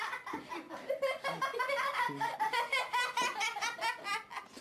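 Hearty, high-pitched human laughter in quick repeated peals, going on without a break.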